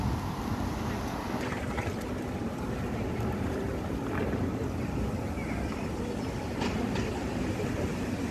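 City-street ambience: a steady low rumble of traffic and wind on the microphone, with faint voices of passers-by and a couple of light clicks about six and a half seconds in.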